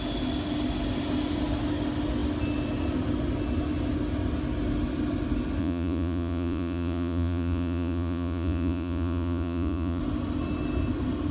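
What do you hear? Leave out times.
Recycling separator machine running steadily as it sorts copper from PVC regrind: a continuous machine hum and rush with a steady low tone.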